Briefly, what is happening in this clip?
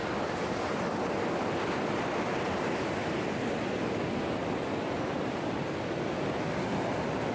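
Ocean surf breaking and washing up a sandy beach.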